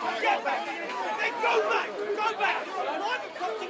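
Several people talking at once in a crowd, their voices overlapping.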